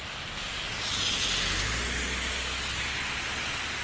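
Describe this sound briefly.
Steady rush of road and wind noise from a motorcycle riding a wet highway, with tyre hiss on the soaked pavement.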